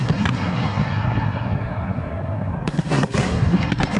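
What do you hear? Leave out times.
Fireworks display.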